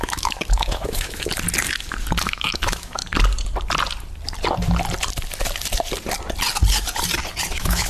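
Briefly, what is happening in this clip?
Dog chewing raw food and vegetables, a dense run of wet lip-smacking and chewing clicks, each mouthful of vegetable smacked over and over.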